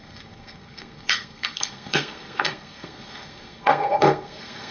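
Small metallic clicks and ticks of a Phillips screwdriver driving screws into a laptop hard drive's sheet-metal caddy. About four seconds in come two louder knocks as the drive is set down on the desk, then a soft rustle.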